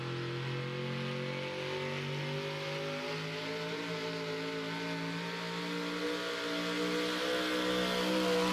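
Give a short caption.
Modified 4x4 pulling truck's supercharged engine at full throttle under load while dragging a weight-transfer sled.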